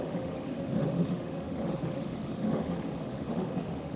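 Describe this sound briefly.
A Korail Nuriro electric multiple unit running at speed, heard from inside the carriage.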